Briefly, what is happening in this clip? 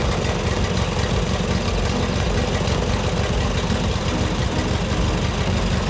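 Tractor diesel engine running steadily with a fast, even chugging beat.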